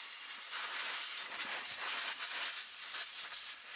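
Compressed-air blow gun hissing as it blows out a petrol RC buggy's foam air filter from the inside out, clearing dust that got past the foam. The hiss swells and eases unevenly and dips briefly near the end.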